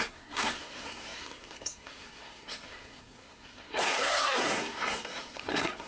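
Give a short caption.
Nylon bivvy bag being handled: fabric rustling and a few light knocks.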